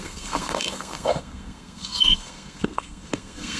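Footsteps and rustling on dry twigs and brush as a person shifts about and kneels down, with a few sharp clicks. A single short high chirp about halfway through is the loudest sound.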